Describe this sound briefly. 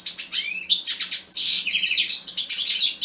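European goldfinch singing: long bouts of fast, tinkling twitters and trills, broken by a few brief pauses.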